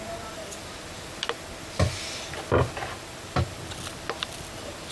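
Leopard gecko chewing a silkworm: a string of short, sharp clicks and wet smacks at uneven intervals, about eight in all, a few of them duller knocks.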